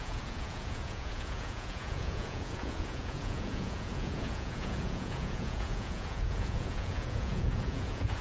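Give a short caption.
Heavy rain drumming steadily on a motor grader's cab roof and windows, heard from inside the cab.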